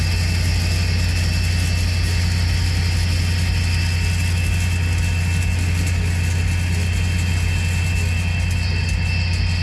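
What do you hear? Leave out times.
Model-train sound decoder and subwoofer playing the diesel rumble of EMD SD40-2 locomotives with 16-cylinder engines, working hard under load as a heavy train struggles up a steep grade.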